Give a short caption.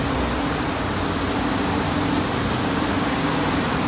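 RWM78 automatic carpet washing machine running: a steady rush of spraying water and turning brushes over a low motor hum.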